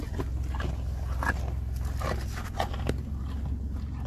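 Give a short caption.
An elk crunching and chewing a carrot at an open car window.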